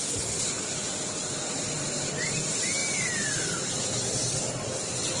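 Eluxgo EC25 stick vacuum cleaner running on a long extension wand: a steady hiss of suction air with a high whine, as it is pushed along the floor into a corner.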